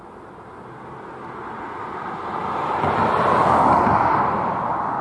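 A vehicle passes close by: a noisy rush that swells to a peak about three and a half seconds in, then fades.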